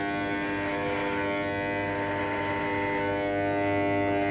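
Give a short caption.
Corded electric hair clippers running with a steady buzz as they shave a head of long hair.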